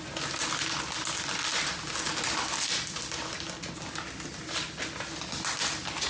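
Clear plastic bag crinkling and small paper comics rustling as they are handled, in light, irregular clicks and rustles.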